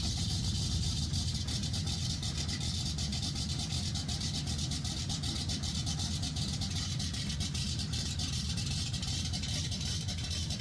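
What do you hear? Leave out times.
Cammed Ford 351 V8 running through a mocked-up dual exhaust with an X-pipe and Cherry Bomb Extreme mufflers, without turndowns. It idles steadily.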